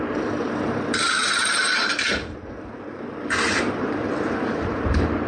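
Homemade 12 V angle grinder built on a 775 DC motor, running with a steady hum while its abrasive cut-off disc grinds a thin iron rod. A loud, harsh grinding comes about a second in and lasts about a second, followed by a shorter grinding touch. The rod ends cut through.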